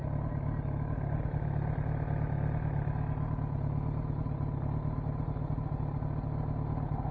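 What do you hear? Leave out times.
Kawasaki ZX10 sportbike's inline-four engine running steadily at low revs.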